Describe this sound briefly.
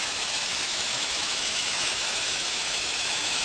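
Miller 375 Xtreme plasma cutter's arc hissing steadily as the CNC torch cuts thin aluminum sheet.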